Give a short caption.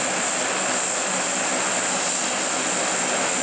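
Lockheed C-130 Hercules's four Allison T56 turboprop engines running steadily on the ground, propellers turning: a loud, unchanging high-pitched turbine whine over a low, even propeller hum.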